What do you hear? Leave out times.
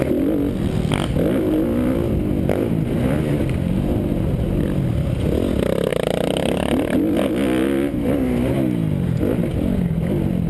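Motocross bike engine heard close up from the rider's helmet, revving up and down over and over as the rider accelerates, shifts and backs off along the track, with scattered short knocks and clatter from the ride.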